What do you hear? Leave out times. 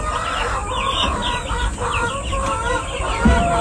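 A pen of young chicks peeping: many rapid, short, high falling chirps.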